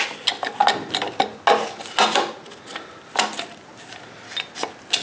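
Plastic pump housing of a GE dishwasher pump being forced and twisted by hand on its motor shaft, giving a string of irregular sharp clicks and knocks; the housing is stuck fast and does not come off.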